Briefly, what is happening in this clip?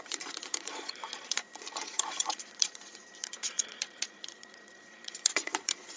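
A plastic Transformers action figure being posed by hand: many irregular clicks and clacks from its plastic joints and parts, with a few short bursts of handling rustle.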